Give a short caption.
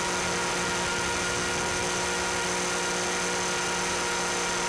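Align T-Rex 500 ESP electric RC helicopter's motor and drive gears whining loudly, heard from a camera mounted on the airframe.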